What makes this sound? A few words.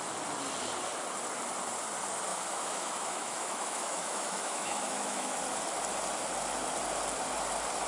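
bus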